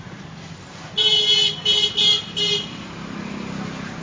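A vehicle horn honking four times in quick succession, the first toot the longest, over a steady low background hum.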